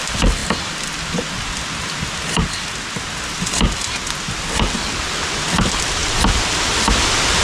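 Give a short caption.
Kitchen knife chopping vegetables on a wooden cutting board.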